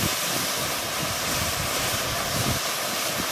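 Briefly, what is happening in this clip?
RSR Fireworks Ashley white ground fountain burning, spraying sparks with a loud, steady rushing hiss.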